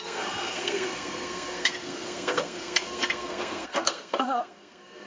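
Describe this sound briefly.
Scattered metallic clinks and knocks as a brake caliper and front suspension parts are handled and shifted under a lifted Ineos Grenadier, over a steady hum.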